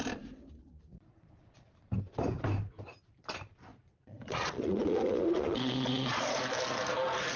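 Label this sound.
woodworking machines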